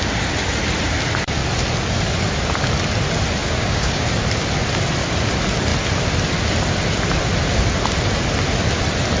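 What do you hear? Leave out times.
Steady rain falling on the trail and the hiker's gear.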